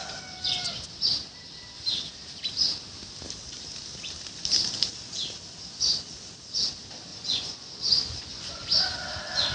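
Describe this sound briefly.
Outdoor bird sounds.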